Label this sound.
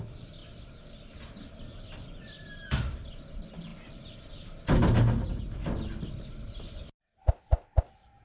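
outdoor ambience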